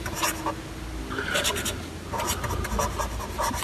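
A pen writing on a sheet of paper: faint scratching strokes in about four short runs, with brief pauses between.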